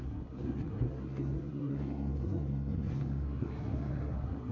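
A vehicle engine idling, a steady low hum that grows a little louder after about a second and eases slightly near the end.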